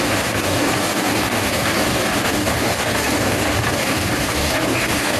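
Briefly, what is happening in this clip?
Steady rain from a thunderstorm falling on leafy trees.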